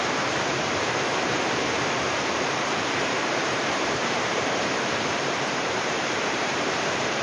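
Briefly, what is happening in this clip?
Heavy rain pouring down steadily, a loud, even hiss with no breaks.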